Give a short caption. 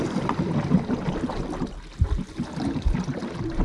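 Water slapping against the hull of a small boat drifting at sea.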